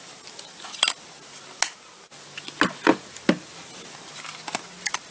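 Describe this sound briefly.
A series of sharp plastic clicks and knocks from portable cassette recorders being handled, their battery doors and cases snapping and bumping. There are about seven in all.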